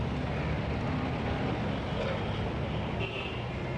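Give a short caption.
Busy street traffic: a steady rumble of engines and road noise.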